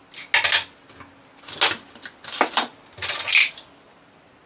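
Plastic measuring spoons and the cap of a vegetable oil bottle being handled: about five short clicks and rattles spread over the first four seconds, with almost nothing after.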